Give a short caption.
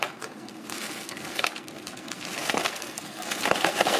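Crushed ice poured from a plastic bag into a plastic tub, crunching and clinking in repeated surges with sharp clicks.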